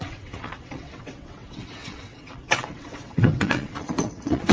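A wooden ammunition crate being handled and opened: a few sharp clicks and knocks, then heavy wooden thuds, the loudest near the end.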